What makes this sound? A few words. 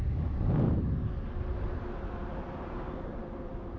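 e-bike motor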